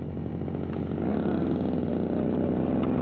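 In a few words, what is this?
RC plane motor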